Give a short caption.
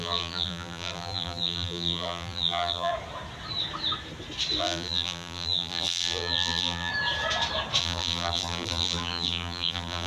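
Chickens.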